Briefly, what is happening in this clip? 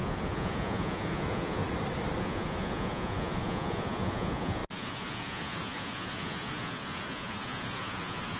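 Heavy hail and rain falling in a dense, steady roar, pelting the street and parked cars.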